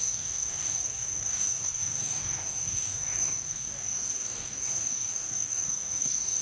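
Tropical forest insects: a steady high-pitched drone, with a pulsing rasp about every 0.7 s that fades out about three seconds in.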